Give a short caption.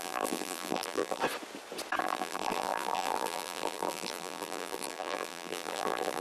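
Screwdriver undoing the small screws that hold a variable frequency drive's circuit board to its heatsink: irregular runs of small clicks and scratches.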